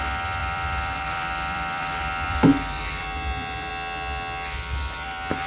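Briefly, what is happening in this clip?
Oraimo Smart Clipper 2 cordless hair clipper running steadily with an even electric buzz, left on to work freshly applied oil down through its blades.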